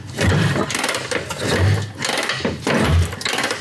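1947 Harley-Davidson engine being turned over by its kickstarter, three kicks a little over a second apart, each a heavy thump without the engine firing: priming kicks while no fuel is reaching it yet.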